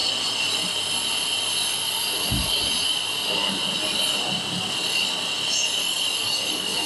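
Boda brushless wall chaser motor running at speed with a loud, steady high-pitched whine. There is a brief low thump about two and a half seconds in.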